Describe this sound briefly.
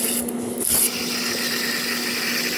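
Fidget spinner on a pen's top spinning on its ball bearing: a steady, faint whir.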